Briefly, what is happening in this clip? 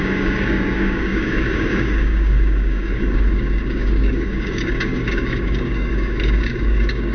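Nissan 350Z's 3.5-litre V6 with a Nismo cat-back exhaust accelerating hard under full throttle.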